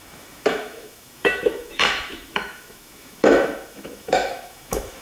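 Metal parts clinking and knocking as a round metal plate is handled and fitted onto the end of an electric motor: about eight sharp knocks at uneven intervals, starting about half a second in.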